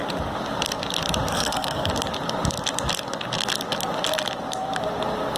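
Crinkly plastic chocolate-bar wrapper crackling as small hands handle it, in quick, irregular crinkles starting about half a second in.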